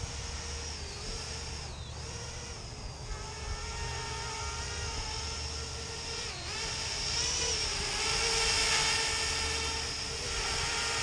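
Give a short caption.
Small brushless motors and propellers of a 3D-printed 210-size FPV quadcopter whining in flight, the pitch wavering with the throttle.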